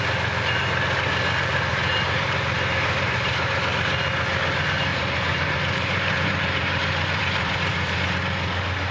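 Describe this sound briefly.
Diesel locomotive engine running with a steady low throb as it slowly hauls a disabled passenger train.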